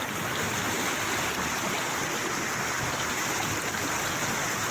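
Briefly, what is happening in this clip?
Muddy flash-flood water rushing and churning through a narrow channel, a loud, steady roar of water.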